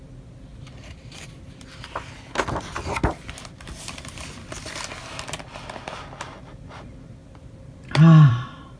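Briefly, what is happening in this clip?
Pages of a hardcover picture book being turned by hand.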